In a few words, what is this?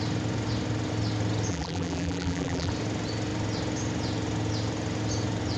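chirping animal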